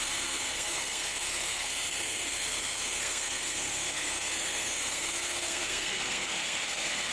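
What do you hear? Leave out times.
Band sawmill machinery running steadily, a constant loud mechanical din of the saw and its drive.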